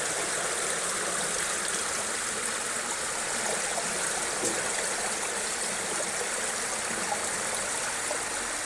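Shallow water flowing steadily over the bamboo-slat floor of a traditional fish trap and draining between the slats, with a light tap about halfway through.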